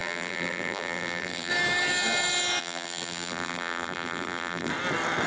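Small nitro engines of radio-controlled monster trucks buzzing at a high pitch, more than one at once, rising and falling with the throttle. A single sharp knock about half a second in.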